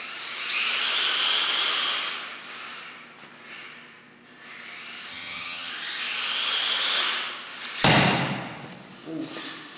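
Xmods 1/28-scale RC car with a T2 motor driving past twice at speed, each pass a high electric-motor whine that swells and fades. About seven and a half seconds in, a sudden loud knock.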